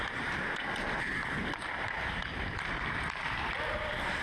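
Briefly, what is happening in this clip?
Hockey skates scraping and carving the ice in a steady rush, crossed by many sharp clicks of sticks striking the puck and the ice.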